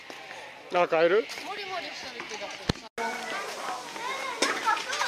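People talking, with one voice loud about half a second in. A sharp click and a short dropout near the middle, then more voices chattering.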